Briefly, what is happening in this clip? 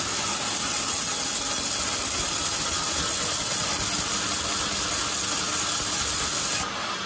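Band sawmill blade ripping a coconut-wood timber lengthwise.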